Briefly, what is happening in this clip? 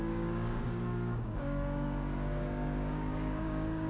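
Nissan Fairlady Z S30 with a 3.1-litre bored and stroked L28 straight-six on Solex 50 mm carburettors, heard from the cockpit at full race pace through a large-bore exhaust.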